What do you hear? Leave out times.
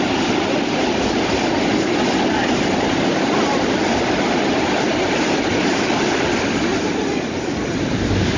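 Ocean surf washing steadily onto a sandy beach.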